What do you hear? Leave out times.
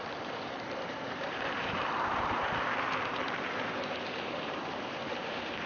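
Garden-railroad train rolling along outdoor track, heard from a microphone riding aboard.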